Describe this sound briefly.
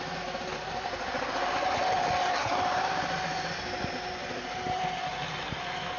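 Hornby OO gauge Pacer twin railbus model running laps on its track.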